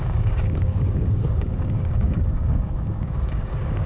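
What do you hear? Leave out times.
Steady, loud low rumble with a faint steady hum over it and a few light clicks.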